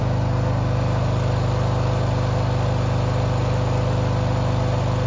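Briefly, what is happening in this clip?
Small gas engine of a hydraulic log splitter running steadily.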